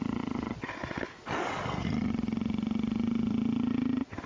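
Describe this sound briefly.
Lion purring.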